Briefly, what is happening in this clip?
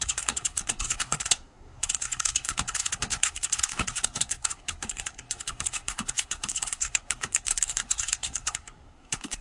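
Fast continuous typing on a Rakk Lam-Ang Pro mechanical keyboard fitted with clicky Kailh Box White switches, a dense stream of key clicks.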